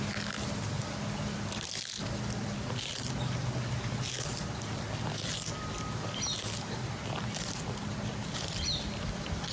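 A sulcata tortoise biting and chewing a chunk of green bell pepper: sharp, wet crunches about once a second, the loudest about one and a half seconds in.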